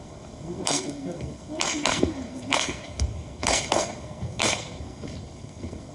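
Hand claps: seven sharp claps at an uneven pace, some in quick pairs, over about four seconds.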